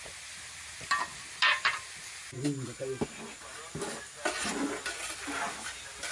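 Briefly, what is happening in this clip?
Two sharp clacks of cut clay tile pieces knocking together.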